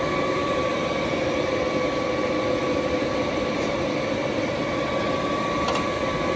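Summit 24 x 120 engine lathe running with its spindle turning: a steady mechanical hum with a steady whine from the drive and headstock gearing.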